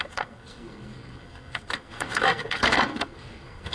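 Carded Hot Wheels blister packs clicking and crinkling as a hand pulls them from the rack and flips through them. The clatter comes in short runs and is loudest a little under three seconds in.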